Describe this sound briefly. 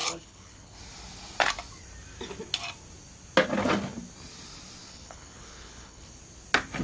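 Irregular short rubbing and scuffing noises.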